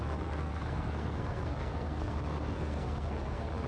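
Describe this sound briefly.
FlightStar single-seat ultralight's engine and pusher propeller droning steadily in low-level flight, with wind rushing over the wing-mounted microphone.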